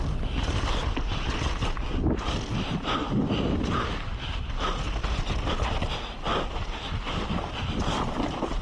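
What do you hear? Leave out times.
Downhill mountain bike ridden fast down a loose dirt trail: wind buffeting the microphone, tyres crunching and skidding on the dirt, and the bike rattling and knocking over the bumps.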